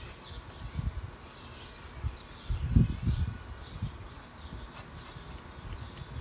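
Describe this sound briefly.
Insects chirping.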